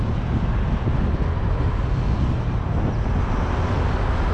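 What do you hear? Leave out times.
Wind rushing over an action camera's microphone on a moving motorbike, with the motorbike's engine and tyre noise underneath.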